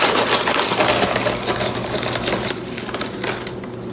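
Plastic pouch of freeze-dried strawberries crinkling and rustling as a hand reaches in and pulls out pieces, a rapid run of light clicks that thins out near the end.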